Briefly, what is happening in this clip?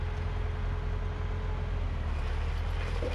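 Ford 6410's 4.4-litre four-cylinder diesel engine running steadily under load as the tractor pulls a reversible plough through the soil.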